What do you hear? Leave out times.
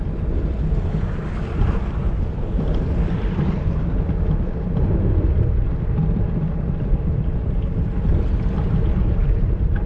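Wind rushing over a bicycle-mounted action camera's microphone while riding, over a steady low rumble of the ride.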